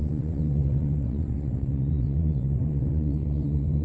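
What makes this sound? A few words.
cast net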